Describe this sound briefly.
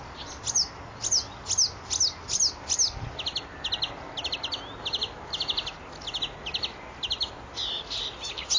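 Marsh warbler singing.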